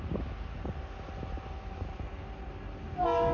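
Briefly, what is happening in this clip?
Diesel locomotive's low, steady rumble as it approaches.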